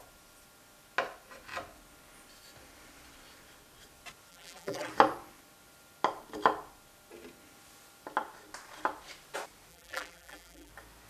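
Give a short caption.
Steel drill bits set by hand into the holes of a plywood storage rack, giving irregular sharp clinks of metal on wood and on neighbouring bits, in small clusters, each loud one with a short metallic ring.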